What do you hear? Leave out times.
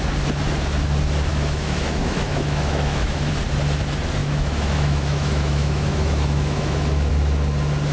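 Sportfishing boat's engines running steadily at cruising speed, a deep low drone under the rushing hiss of the churning wake.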